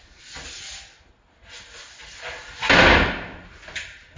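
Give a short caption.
Laminate-faced kitchen wall-cabinet doors banging shut.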